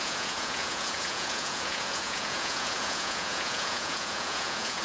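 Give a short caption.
Steady rain, an even hiss of falling drops that keeps on without a break or change in strength.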